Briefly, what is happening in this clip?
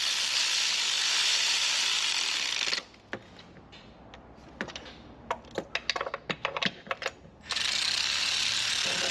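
Spark plugs being run into the cylinder heads of a Northstar 4.6 V8 on a long extension: a ratchet clicking.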